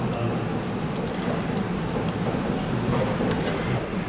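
Steady rushing background noise with faint, indistinct voices and a few light ticks.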